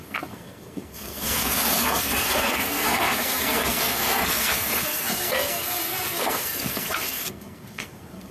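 Steady hissing and sizzling from a wet cloth being wiped over the hot clay walls of a tandoor oven, with scattered clicks and taps. It starts about a second in and stops shortly before the end.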